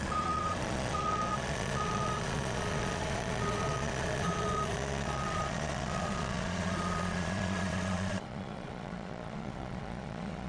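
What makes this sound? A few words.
reversing alarm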